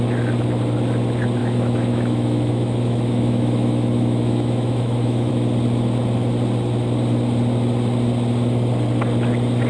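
Cirrus SR22's piston engine and propeller droning steadily in cruise, heard inside the cabin, with a deep, even hum and a few steady tones above it.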